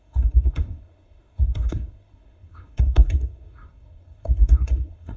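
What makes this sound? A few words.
keyboard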